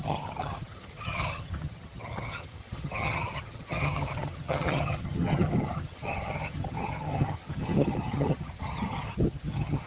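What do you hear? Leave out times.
A German Shepherd and a black puppy growling over and over as they play tug of war with a scrap of timber, paws scuffing on gravel.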